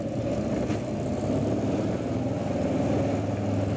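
Motorbike engine running steadily under way, building up in loudness over the first second or so, then holding steady.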